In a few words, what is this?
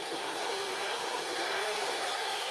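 background noise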